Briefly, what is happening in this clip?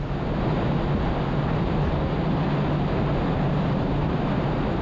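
Wind buffeting the microphone on the deck of a moving ferry, over the ship's steady low rumble and the wash of the sea.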